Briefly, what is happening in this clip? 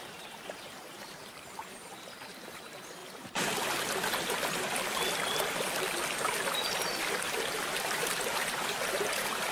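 Near quiet with a few faint high chirps.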